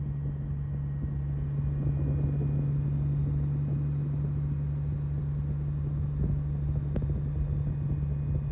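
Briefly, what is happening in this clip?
Semi-truck diesel engine heard from inside the cab, running steadily as the truck drives.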